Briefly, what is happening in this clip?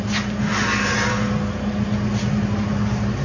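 Welded square-tube steel platform frame being carried and positioned, giving a few light metal knocks and scrapes over a steady low hum.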